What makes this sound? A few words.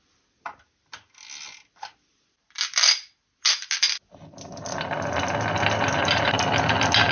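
marble run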